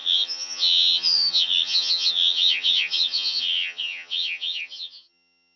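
Small birds singing, a quick run of short high chirps and sharply down-sliding notes, which thins out and stops about four and a half seconds in.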